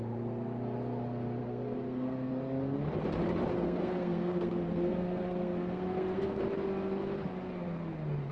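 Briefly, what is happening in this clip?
Rear-wheel-drive folk-race car's engine heard from inside the cabin, revving up and dropping back over and over as it is driven hard through gear changes and corners on a gravel track.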